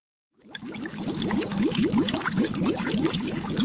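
Water bubbling and gurgling, a steady run of quick rising blips several times a second, starting about half a second in.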